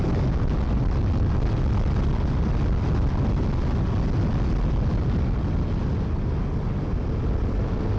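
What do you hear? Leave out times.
A Honda scooter's engine running steadily at about 80 to 90 km/h, largely covered by loud, steady wind noise on the microphone.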